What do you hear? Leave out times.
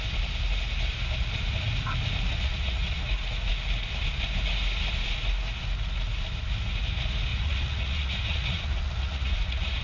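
Motorcycle V-twin engine running steadily at cruising speed, heard from the rider's seat with wind rushing past, echoing inside a road tunnel.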